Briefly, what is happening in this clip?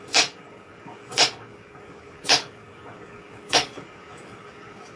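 Chef's knife chopping carrot, zucchini and onion on a wooden cutting board.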